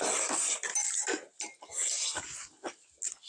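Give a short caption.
Two people eating at close range: irregular wet chewing and slurping of dumpling stew, with crunchy bites into a raw green chili pepper and an occasional clink of chopsticks on dishes.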